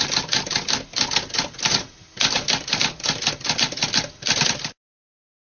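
Typewriter keys clacking in a rapid run of strikes, with a brief pause about two seconds in; the typing stops a little after four and a half seconds in.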